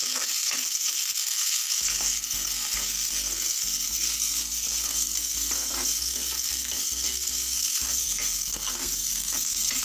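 Chopped carrots and green beans sizzling in hot mustard oil in a steel kadai, with frequent short clicks and scrapes of a spatula against the pan as they are stirred.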